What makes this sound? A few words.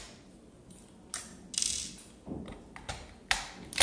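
cordless drill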